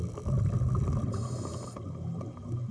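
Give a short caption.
Scuba diver breathing underwater through a regulator: a short hiss of inhalation through the demand valve.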